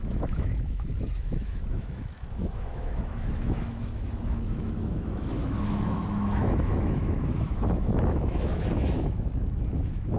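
Wind buffeting the microphone: a heavy, uneven low rumble with gusty swells, and a brief faint hum around the middle.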